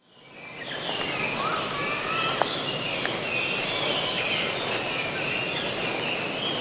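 Woodland ambience fading in over the first second: a steady background hiss with many small birds giving short, high whistled calls and a few rising notes throughout.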